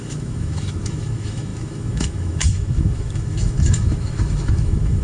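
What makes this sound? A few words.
wind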